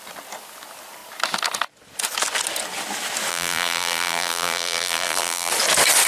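Footsteps and rustling of clothing and dry scrub on stony ground: a few faint steps, a brief break, then a crackling, rustling run of movement with sharp clicks that builds and is loudest about six seconds in.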